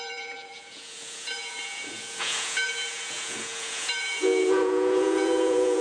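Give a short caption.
Steam locomotive No. 40's whistle blowing a long chord blast.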